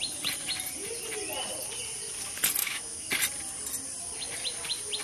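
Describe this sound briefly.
Outdoor birdsong.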